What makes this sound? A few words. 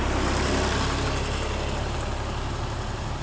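tractor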